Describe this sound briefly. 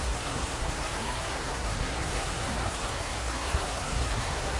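Steady rain hissing.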